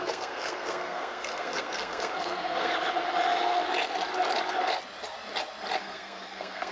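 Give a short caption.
Handheld immersion (stick) blender running in a plastic container of lemon juice and Dijon mustard, emulsifying a slow stream of olive oil into a vinaigrette, with scattered clicks.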